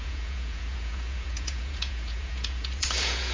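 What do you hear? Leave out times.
Scattered faint computer mouse clicks.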